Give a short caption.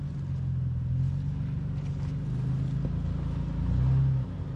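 SUV engine being driven off-road, its revs rising and falling again and again.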